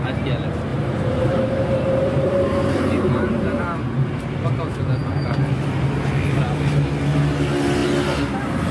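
Indistinct voices over a steady low mechanical hum.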